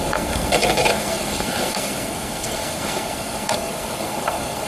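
A handful of sharp, isolated clicks at irregular spacing over faint background hiss, the loudest about three and a half seconds in: small handling noises from camera gear.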